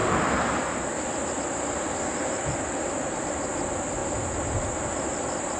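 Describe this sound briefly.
Insects singing in the grass.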